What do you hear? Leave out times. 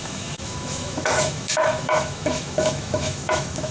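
Mustard and cumin seeds sizzling in hot oil in a nonstick frying pan.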